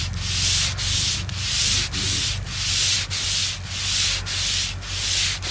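Kite string being coated with manjha: a hand-held wad of paste is rubbed along the taut red string, giving a rhythmic scraping hiss at just under two strokes a second.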